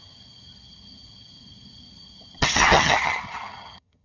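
A single loud gunshot about two and a half seconds in, cutting off a steady high whine and trailing off over about a second.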